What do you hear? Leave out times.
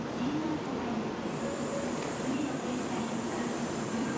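A 700 series Shinkansen standing at the platform, its equipment running with a steady hum.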